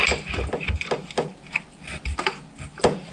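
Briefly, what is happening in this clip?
Light, irregular metal clicks, taps and scraping as a cast crank pulley (harmonic balancer) is worked by hand onto the crankshaft nose over a crankshaft saver extension and keyway.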